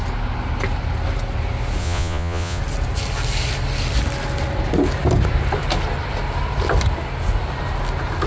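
Steady low rumble from handling and air movement on the microphone, with a few dull thumps, the loudest cluster about four and a half seconds in.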